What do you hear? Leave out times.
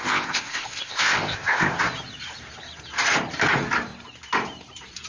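Chickens clucking, with many short high chirps, amid loud rustling and knocking as plastic sacks are moved about.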